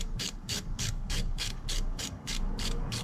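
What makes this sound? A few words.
ratchet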